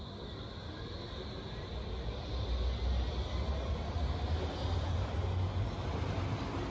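Berlin U-Bahn train pulling out of the station, accelerating: a low rumble of wheels and running gear that grows louder from about two seconds in, over a faint rising whine of the traction motors.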